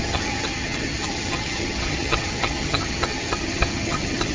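Steady hiss of workshop background noise with a faint hum, and scattered light metallic ticks from a wrench and ratchet being worked on the cylinder-head bolts of a Yanmar engine.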